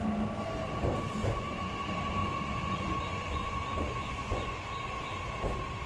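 Electric train rolling slowly along the track: wheels clack over rail joints in pairs every second or so, under a steady high-pitched whine.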